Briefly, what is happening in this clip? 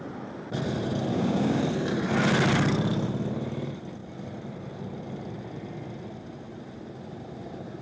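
Street traffic.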